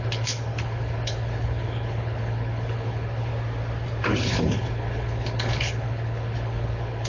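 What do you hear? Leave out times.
Scattered clicks, snaps and knocks of plastic fluorescent lamp holders being pried apart with pliers and a screwdriver.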